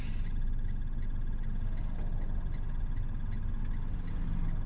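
Cargo van cab: steady low engine and road rumble, with the turn-signal indicator ticking about three times a second. A brief hiss sounds in the first half second.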